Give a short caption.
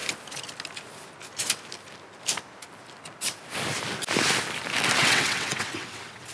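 Pitching a 3F UL Gear tent: its nylon fabric rustling and its poles and clips clicking as it is handled.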